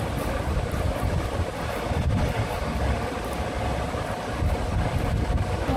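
Low, uneven rumble of air buffeting the microphone, swelling briefly about one and a half seconds in.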